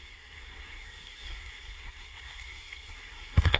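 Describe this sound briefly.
Kiteboard riding over water: a steady rush of water and wind on the action-camera microphone.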